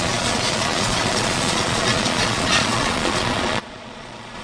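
Cream sauce sizzling and bubbling in a hot sauté pan as the pan is swirled, a steady hiss with a few faint crackles; the sound cuts off abruptly about three and a half seconds in.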